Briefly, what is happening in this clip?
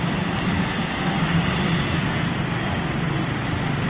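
Vehicle engines running at close range as a small SUV and pickup creep slowly past, with a steady low engine hum.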